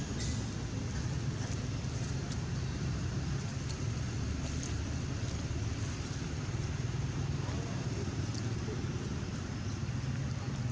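Steady low rumbling background noise with an even hiss above it and no breaks.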